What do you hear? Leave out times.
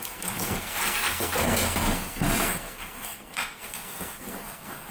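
Cardboard box being opened by hand: flaps scraping, rustling and knocking, with a few sharp knocks.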